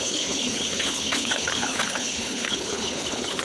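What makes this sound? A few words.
coffee sachet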